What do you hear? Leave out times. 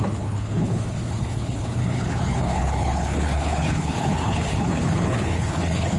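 Angkot minibus engine running steadily while driving, heard from inside the vehicle, with a fainter whine that drifts up and down in pitch as the speed changes.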